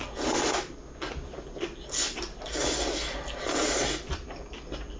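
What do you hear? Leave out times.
Eating sounds.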